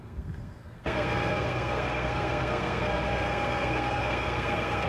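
Cat 3406 turbo diesel of a horizontal wood grinder running steadily without load, with a steady whine over the engine note. It turns abruptly much louder about a second in.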